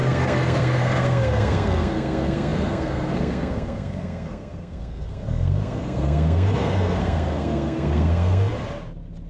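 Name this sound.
car engine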